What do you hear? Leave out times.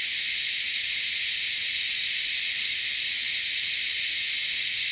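Cicadas in chorus.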